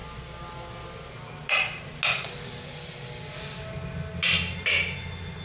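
Wall light switches clicking: two sharp clicks about one and a half seconds in, and two more about four seconds in, as the bathroom light comes on.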